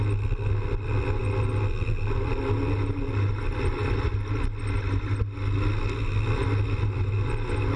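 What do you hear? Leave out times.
Mountain bike riding along a dirt trail, heard close to the front tyre: a loud, steady rumble of tyre on dirt and gravel, with frequent small clicks and knocks from the bike.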